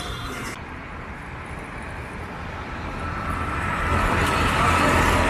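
A road vehicle approaching, its engine hum and road noise growing steadily louder over the last few seconds.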